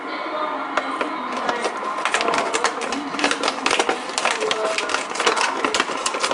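Plastic shrimp bag crinkling and crackling in rapid, irregular clicks as a knife cuts open its top.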